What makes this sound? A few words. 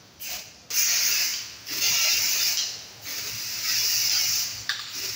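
spray can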